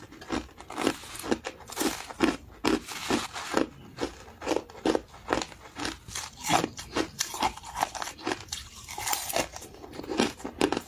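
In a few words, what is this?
ice chewing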